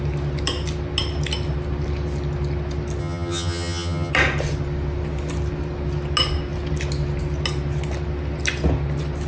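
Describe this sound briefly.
Scattered clinks and knocks of dishes and cutlery on a table, among them a ceramic plate and bowls, over a steady low hum.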